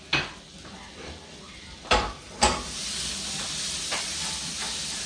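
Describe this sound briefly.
Butter sizzling as it melts in a hot frying pan. A few sharp knocks as pieces of butter go into the pan.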